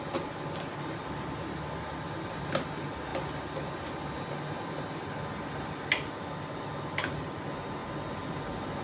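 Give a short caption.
Euro-brand electric chain hoist on test run, worked from its push-button pendant: a steady electric motor hum with about six sharp clicks spread through, as buttons are pressed and the contactors and brake switch.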